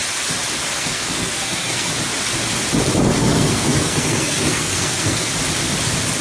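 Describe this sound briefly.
Thunderstorm: steady rain hissing.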